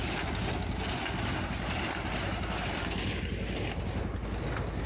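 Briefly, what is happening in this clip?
John Deere 50 two-cylinder tractor pulling a New Holland 273 small square baler: the engine runs steadily under load while the baler clatters, with wind on the microphone.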